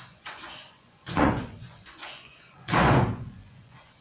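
Two sudden thuds about a second and a half apart, the second louder and briefly ringing, with a few faint ticks before them.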